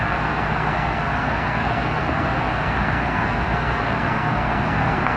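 Steady rushing of water pouring over a dam, an even hiss, with a single sharp click near the end.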